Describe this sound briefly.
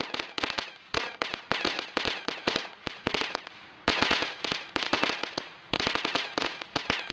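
Epic Fireworks Crazy Crickets ground firework burning, giving off a rapid, dense gold crackle over a hiss that keeps going, with a few short lulls.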